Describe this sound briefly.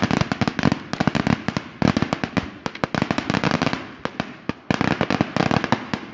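Daytime fireworks display.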